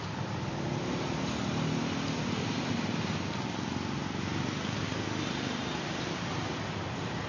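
Steady outdoor ambient noise dominated by distant road traffic, with a faint low engine hum swelling about one and a half to two and a half seconds in.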